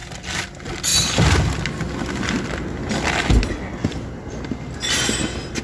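Someone climbing out of the driver's seat of a Lexus LS460 with the engine switched off: rustling and handling of the seat and door, with a few dull thumps, the loudest near the end.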